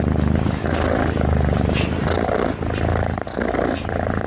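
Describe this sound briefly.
Domestic tabby cat purring loudly close to the microphone.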